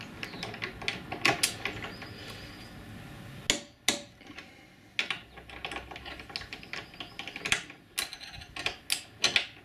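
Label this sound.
ratchet wrench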